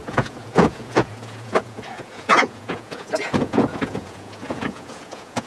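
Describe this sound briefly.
Irregular knocks and clunks of old wooden window sashes being set down one on another onto a stack, with footsteps on loose loft floorboards between them.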